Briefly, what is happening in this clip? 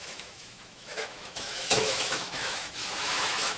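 A cardboard shipping carton being opened and handled, with scattered knocks and rustles.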